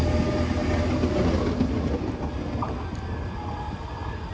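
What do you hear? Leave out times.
Double-deck suburban electric train moving along the platform.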